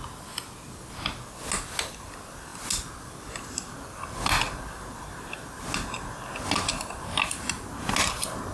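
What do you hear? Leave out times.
Steel lock pick working inside a pagoda-style cam lock held under tension by a brass wire tension wrench: scattered small metallic clicks and a faint scraping as the pick pushes on the lock's brass rings.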